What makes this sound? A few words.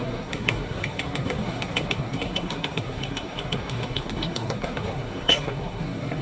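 metal tapping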